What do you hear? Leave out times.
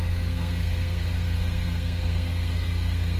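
Piper PA-44 Seminole's twin piston engines and propellers running steadily in flight, heard inside the cockpit as a low, even drone.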